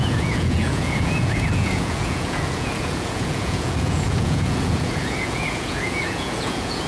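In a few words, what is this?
rain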